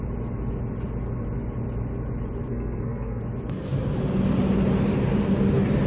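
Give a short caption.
Steady engine and road noise heard from inside a moving coach bus, a low hum with a few steady tones.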